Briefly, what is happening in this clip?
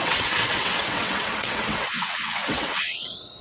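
Hands rummaging through and scooping wet raw pork fat pieces, a steady soft wet shuffling, with a few sharp knocks as pieces land against the metal wok and basin.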